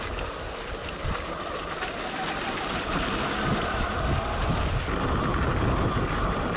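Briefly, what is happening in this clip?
Sur-Ron electric dirt bike being ridden off-road: its motor whine rises and falls with the throttle, over a steady rumble.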